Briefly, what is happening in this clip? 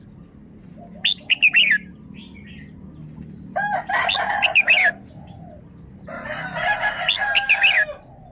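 Caged red-whiskered bulbul singing.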